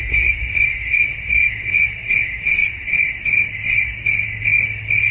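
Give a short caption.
Cricket chirping.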